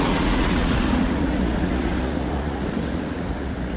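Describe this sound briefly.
A road vehicle passing by on a town street.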